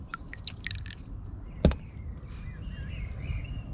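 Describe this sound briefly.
Birds chirping outside the tent.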